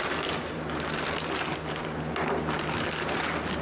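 Clear plastic bag crinkling and rustling in bursts as it is torn open and the heavy part inside is pulled out.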